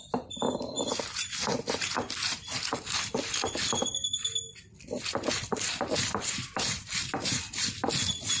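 Cylindrical stone roller of an ammi grinding stone crushing dried red chillies with rock salt and tamarind: a fast run of gritty crunches and scrapes, stone on stone.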